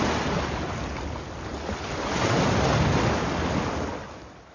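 Ocean waves washing in, swelling and subsiding twice, then fading out near the end.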